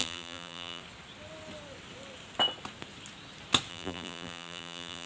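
A blade chopping into a slender palm trunk: four sharp, separate strikes, the first just after the start and the rest bunched a little past the middle.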